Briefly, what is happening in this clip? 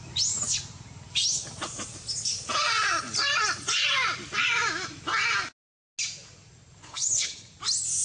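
Macaque calls: repeated shrill screams, each rising and falling in pitch.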